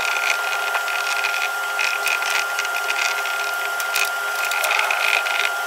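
Whiteboard markers scratching, squeaking and tapping on the boards, sped up into a thin, rapid patter of clicks and scrapes, with a faint steady high tone behind.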